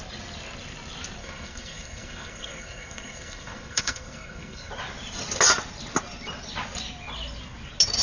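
Metal spatula clinking against a steel kadai, a few sharp clanks with the loudest a little past halfway. Near the end there is a short clattering rush as the boiled taro pieces are tipped from the kadai into a steel bowl.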